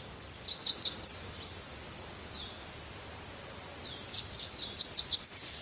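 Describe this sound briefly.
Red warbler (Cardellina rubra) singing.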